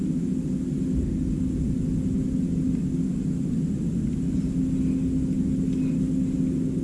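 A steady low mechanical hum with one held tone.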